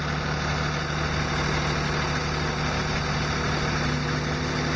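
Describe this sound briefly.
Ford 555A backhoe's three-cylinder diesel engine running steadily near idle while the backhoe arm is worked, the engine note shifting slightly a few times.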